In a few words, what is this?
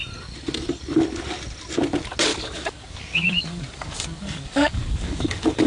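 tractor engine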